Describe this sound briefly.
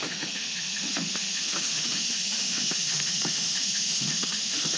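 Footsteps on a wooden boardwalk, an irregular run of soft knocks on the planks, over a steady high hiss.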